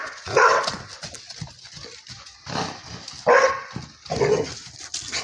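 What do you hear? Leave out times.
Small dog barking at a horse, in quick runs of two or three barks with short pauses between runs.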